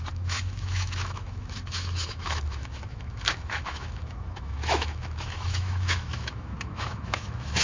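Thin titanium stove panels being slid into a fabric stuff sack and the sack folded closed: fabric rustling and light scraping of the metal plates, with a few sharp clicks at irregular intervals.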